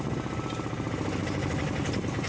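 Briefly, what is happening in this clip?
Small vehicle engine running with a fast rattling pulse, heard from on board the moving vehicle.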